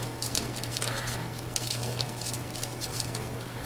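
Folded paper origami units rustling and scratching faintly as fingers push them into each other, a scatter of short crinkly ticks.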